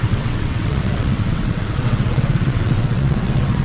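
Street traffic: engines of passing motor vehicles, motorcycles among them, running close by as a steady, loud rumble.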